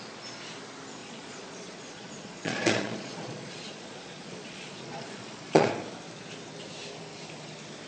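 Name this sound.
knock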